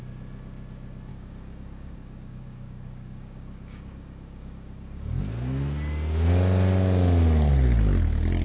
Auto motor arrancar/car start engine
Arranque de un auto Neón customizado
drive, motor, car, auto, engine, vehicle, start, automobile, arrancar